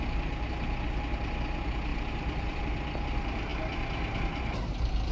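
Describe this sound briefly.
Wheel loader's diesel engine running steadily at a concrete batching plant.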